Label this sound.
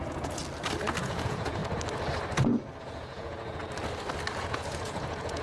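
logs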